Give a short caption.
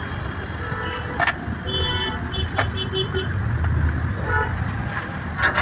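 Scattered metallic clinks and knocks as a truck propeller shaft and hand tools are handled, over steady road-traffic noise with a few short horn toots.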